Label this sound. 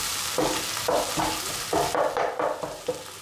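stirring pan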